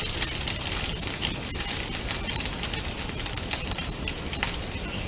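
Scrambled eggs sizzling in a hot nonstick frying pan, with faint clicks and scrapes of chopsticks stirring them at first; the stirring stops partway through.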